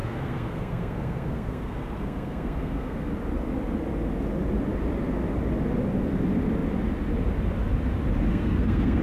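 Airbus A350-900's Rolls-Royce Trent XWB jet engines running at low taxi thrust, a steady low rumble that grows gradually louder as the airliner turns toward the camera.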